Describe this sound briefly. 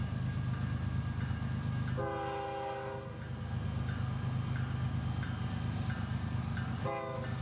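Union Pacific freight locomotive horn sounding the grade-crossing signal over the heavy rumble of the passing locomotives.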